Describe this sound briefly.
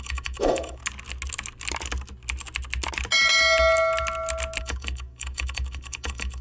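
Rapid keyboard typing clicks.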